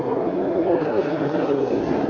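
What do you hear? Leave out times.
Hobby stock race cars' engines running at speed around a dirt oval: a loud, steady blended engine noise from the pack.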